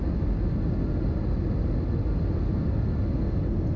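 Steady cabin noise inside an Airbus A321-200ceo airliner during descent: the constant low drone of its jet engines and the air rushing past the fuselage, even and unbroken.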